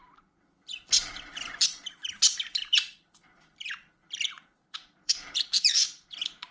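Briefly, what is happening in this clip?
Pet budgerigars chirping.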